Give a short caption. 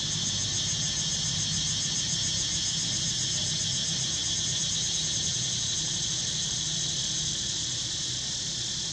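Loud, steady, high-pitched insect chorus with a fast, even pulsing, going on without a break.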